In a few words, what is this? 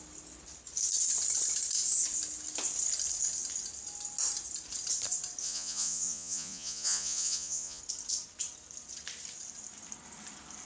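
tree branches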